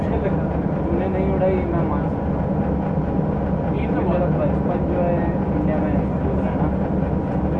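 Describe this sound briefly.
Detroit Diesel Series 50 engine of a 2001 Gillig Phantom transit bus running steadily.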